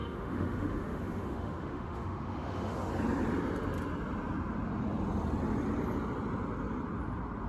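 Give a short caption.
Diesel bus engine and tyre noise from road traffic.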